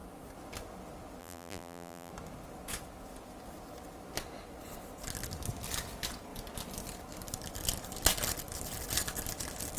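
Foil baseball-card pack being torn open and its wrapper crinkled. The crackling starts about four and a half seconds in, after a few faint clicks, and is loudest in sharp rips toward the end.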